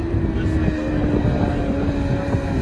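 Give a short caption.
Dwarf race car's motorcycle engine passing at racing speed.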